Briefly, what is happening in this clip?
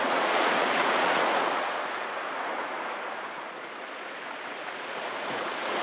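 Small sea waves breaking and washing over a pebble beach.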